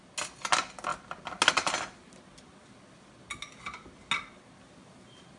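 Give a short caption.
Kitchen clatter: metal utensils and containers clinking and knocking on a countertop beside a pot of grits.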